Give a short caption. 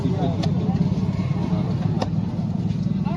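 Voices talking over a steady low rumble.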